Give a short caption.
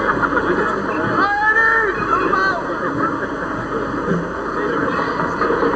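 Crowd of spectators chattering together along a street, a steady hubbub with no single voice standing out. Several short high tones break through it at intervals.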